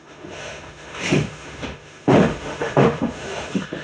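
Knocks and thumps of someone getting up from a table and moving about, with a sharp, loud thump a little over two seconds in and a smaller knock about a second later.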